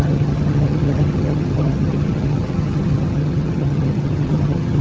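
Steady engine and airflow noise inside the cabin of an Airbus A320-214 climbing after takeoff, heard from a window seat over the wing, its CFM56 turbofans at climb thrust. It is a loud, even rumble, heaviest in the low range.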